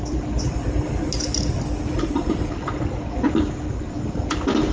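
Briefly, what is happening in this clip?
A small hand-turned drill bit scraping and grinding into the plastic of a Canon PG-810 ink cartridge to widen its air vent hole, with irregular clicks and scrapes as it is twisted and the cartridge is handled.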